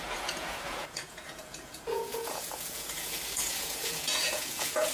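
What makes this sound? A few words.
frying pan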